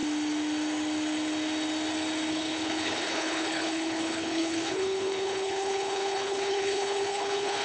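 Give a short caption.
Boeing 737-500's CFM56-3 jet engine starting: a steady high whine throughout.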